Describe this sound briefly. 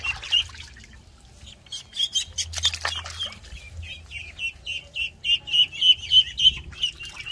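Ducklings peeping.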